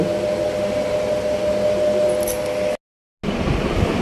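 Electric fan running: a steady whir with a faint constant hum in it. About three seconds in it breaks off into half a second of silence, then a similar steady whir goes on.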